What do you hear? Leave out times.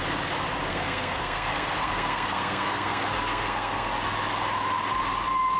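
A pickup truck doing a burnout on wet pavement: the engine runs hard with the rear tyres spinning and screeching.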